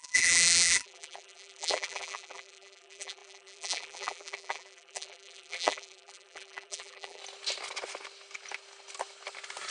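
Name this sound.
sewing machine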